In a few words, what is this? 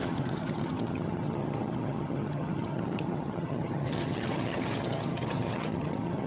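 plastic bag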